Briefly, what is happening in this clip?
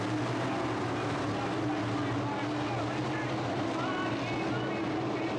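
Several dirt modified race cars' V8 engines running around the track together, a steady, dense engine sound whose pitches waver up and down as the cars go by.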